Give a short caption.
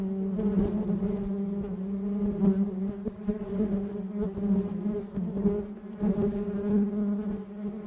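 Honeybee buzzing: a steady low hum that swells and fades in loudness.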